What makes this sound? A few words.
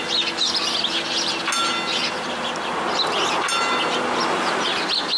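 crossing bell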